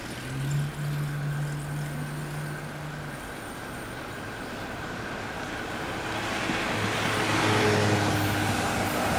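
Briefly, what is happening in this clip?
Road traffic passing: several vehicles go by one after another, with a steady engine hum from a truck or bus among them.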